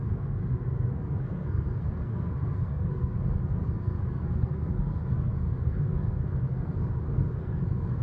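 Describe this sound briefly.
Cabin noise of a 2019 Audi Q3 35 TFSI S tronic at highway speed, about 90 to 120 km/h: a steady low road and engine rumble with a thin, steady whistle running through it. This is the excessive wind whistle the owner reports above 65 km/h.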